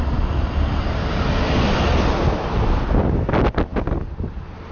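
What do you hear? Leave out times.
Class 8 semi-truck's diesel engine running with a steady low drone as the rig passes, pulling a set of curtainside B-train trailers.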